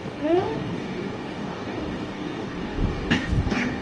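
A short rising cat meow played through a phone speaker, one mew about half a second in. A few knocks and rustles of the phone or camera being handled come near the end.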